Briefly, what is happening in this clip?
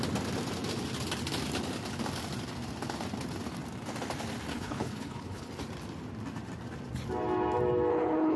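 Amtrak California bilevel passenger cars rolling past and pulling away: a steady low rumble with faint wheel clicks that slowly fades.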